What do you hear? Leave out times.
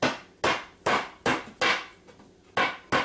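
Claw hammer tapping small drive-in fasteners into the corners of a flat-pack drawer. Two light taps come first.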